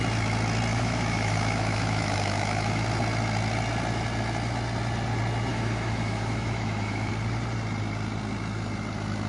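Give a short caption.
A Shibaura SD3000 tractor, re-engined with a combine harvester's engine, runs steadily under load as it drags cage wheels and a rotary tiller through a flooded rice paddy.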